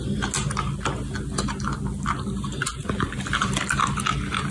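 Miniature schnauzer crunching a hard bone-shaped dog biscuit: faint, irregular crunches and clicks of teeth.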